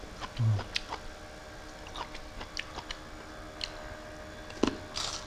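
Close-up eating sounds of someone eating with his hand: scattered small mouth clicks and smacks of chewing, with a louder cluster of smacks near the end as food goes into the mouth.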